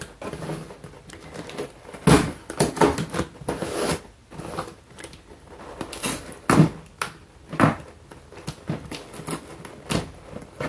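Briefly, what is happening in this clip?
Scissors slitting and cutting the packing tape on a cardboard box, with tape tearing and cardboard rustling.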